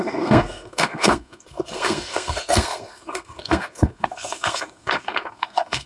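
Cardboard box being opened by hand, with its flaps pulled back and paper instruction sheets lifted out: irregular rustling with sharp knocks and clicks.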